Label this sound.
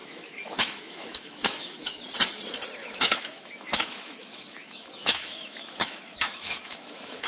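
machete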